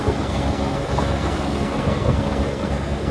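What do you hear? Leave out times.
Motorboat engine droning at a steady pitch, with wind buffeting the microphone and water noise underneath.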